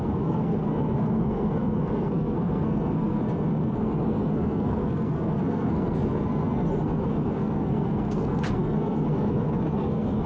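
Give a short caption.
Steady cabin noise of an Airbus A320 in flight: the hum of the jet engines and the rush of air over the fuselage, heard from a window seat as the airliner descends through cloud.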